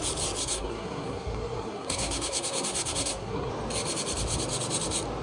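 Stiff scrubbing brush scraped rapidly back and forth over the solder side of a circuit board, in three bouts with short pauses. It is clearing solder residue from between the freshly soldered amplifier IC's pins so they cannot short together.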